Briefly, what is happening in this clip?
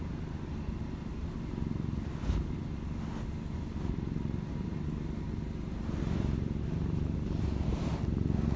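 Domestic cat purring, a low steady rumble heard close up, a sign of contentment as it dozes.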